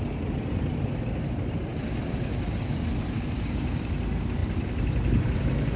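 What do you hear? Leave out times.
A convoy of SUVs driving along a dirt road, giving a steady mix of engine and tyre noise with a low rumble.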